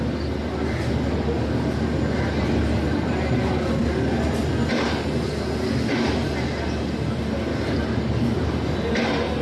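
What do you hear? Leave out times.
Passenger train coaches rolling slowly past with a steady rumble.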